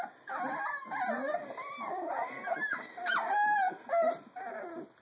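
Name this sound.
puppy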